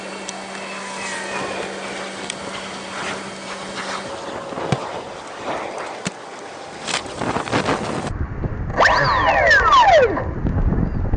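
Handling noise on the Sky Surfer v5 model plane's onboard camera microphone: knocks, clicks and rustling as the plane is picked up, with wind on the microphone. About nine seconds in comes the loudest sound, a whine falling steeply in pitch over a second or so.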